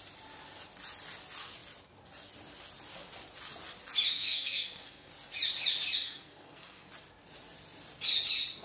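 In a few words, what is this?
pouring seed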